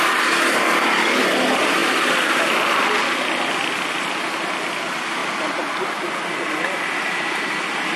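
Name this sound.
vehicle engine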